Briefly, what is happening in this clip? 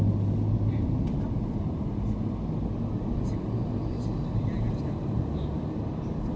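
Road and engine noise of a moving car, heard from inside the cabin: a steady low rumble of tyres and engine.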